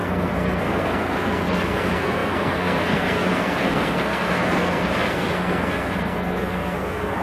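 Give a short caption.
Car ferry's diesel engines running steadily under way, a low hum over a rushing churn. It fades slightly as the ship pulls away.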